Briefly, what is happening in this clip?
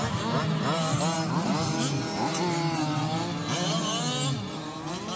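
Several 1/5-scale RC cars' small two-stroke gas engines revving up and down at once as the cars accelerate and brake around a track, with pitches that keep rising and falling over one another.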